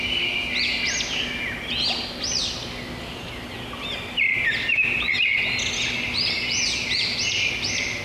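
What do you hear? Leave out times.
Red-whiskered bulbul singing.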